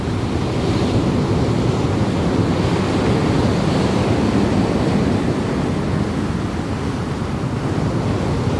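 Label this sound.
noise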